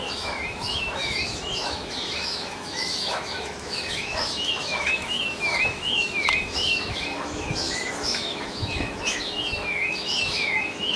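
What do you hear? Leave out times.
Saffron finch singing: several short bursts of quick, repeated chirps with pauses between them, over a faint steady hum.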